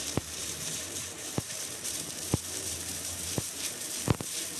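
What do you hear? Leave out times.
Stick-welding arc burning on the broken end of a truck rear axle at its flanged hub, laying weld metal.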